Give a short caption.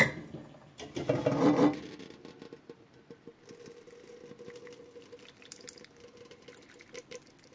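Stew being ladled from a pot onto a plate of rice: the utensil makes scattered soft clinks and scrapes.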